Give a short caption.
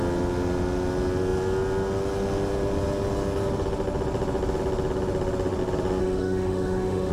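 Honda Nova Dash 125's single-cylinder two-stroke engine through a DBS expansion-chamber exhaust, riding under way.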